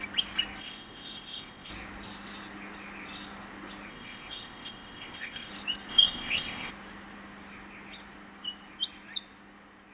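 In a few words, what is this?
birds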